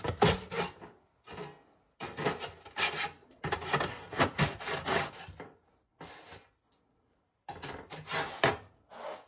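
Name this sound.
spatula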